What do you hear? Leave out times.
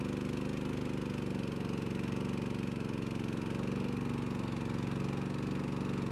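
Mud Buddy surface-drive mud motor on a canoe idling.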